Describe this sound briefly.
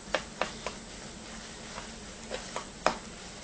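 Metal spatula scraping and knocking against a non-stick kadai as noodles are stirred and tossed, in irregular clusters of strokes with pauses between, over a faint steady sizzle from the pan. A thin steady high tone sits underneath.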